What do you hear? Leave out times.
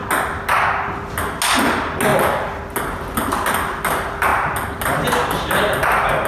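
Table tennis rally.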